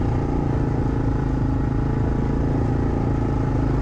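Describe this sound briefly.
ATV engine running steadily under way on a trail, its pitch shifting a little with the throttle.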